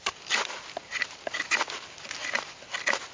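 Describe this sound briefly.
Hatchet chopping a point onto a wooden stake braced against a stump.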